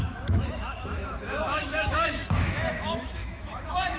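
Two sharp thuds of a football being kicked, about half a second in and again about two and a half seconds in, with players shouting across the pitch.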